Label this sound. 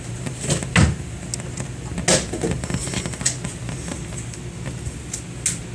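knocks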